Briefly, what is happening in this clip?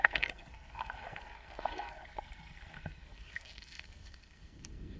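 Muffled water sloshing and gurgling around a GoPro held just under the surface.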